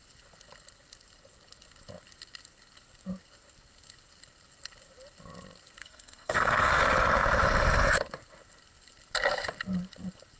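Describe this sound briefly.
Underwater ambience heard through a camera housing: faint scattered crackles and clicks over a low hiss.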